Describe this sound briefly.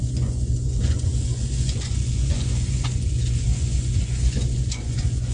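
Steaks sizzling on the hot grate of a Weber charcoal kettle grill, with scattered light clicks of metal tongs against the grate.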